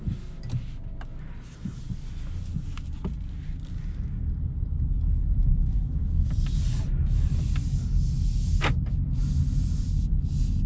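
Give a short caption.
Low in-cabin rumble of a 2022 Kia K8 with its 2.5-litre four-cylinder petrol engine and 8-speed automatic, pulling away and driving in town.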